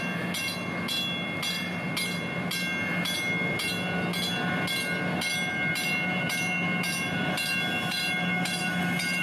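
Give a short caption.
South Shore Line electric commuter train approaching with a steady low hum.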